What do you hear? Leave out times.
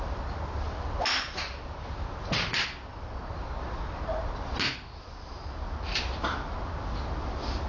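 Pitching wedge striking a golf ball for a low punch shot.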